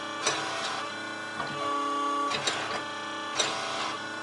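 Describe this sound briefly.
Power hammer working a hot steel hammer head held in tongs: a series of short, unevenly spaced blows over a steady machine hum.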